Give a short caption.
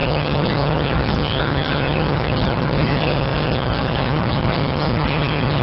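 Wild birds chirping in short, scattered calls over a steady outdoor background hiss.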